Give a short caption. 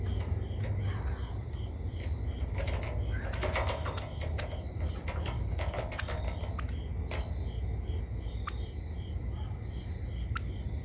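Birds chirping.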